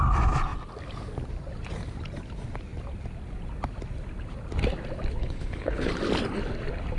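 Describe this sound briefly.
Wind rumbling on the microphone over the wash of a flowing creek.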